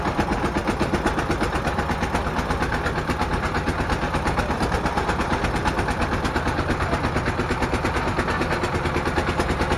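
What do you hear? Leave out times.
Small wooden fishing boat's engine running steadily under way, with a rapid, even knocking beat.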